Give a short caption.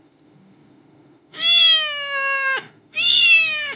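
A kitten mewing over and over: high-pitched calls that rise and fall in pitch, about twenty of them with short pauses between.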